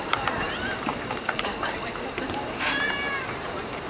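Players calling and shouting across an open soccer field, one call near the start and another about three seconds in, over steady outdoor background noise with a few faint knocks.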